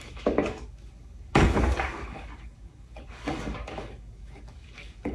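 A small plastic scoop digging into a plastic tub of potting soil and tipping the soil into a plastic plant pot: several separate scrapes and pours, the loudest about one and a half seconds in.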